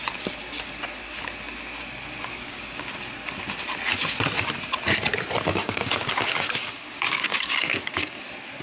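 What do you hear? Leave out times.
Cardboard packaging and a plastic charger being handled: scattered light taps and clicks.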